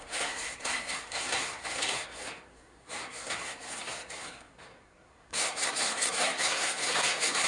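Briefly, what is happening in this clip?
Handsaw cutting through a deer skull clamped in a skull-cutting jig: quick back-and-forth strokes of the blade through bone.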